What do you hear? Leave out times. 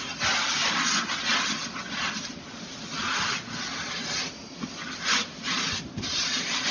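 Damp paper towel wiping across oven door glass, a faint rubbing hiss that comes and goes with each stroke, with short pauses between. The towel is clearing leftover baking soda, vinegar and dish soap cleaning paste off the glass.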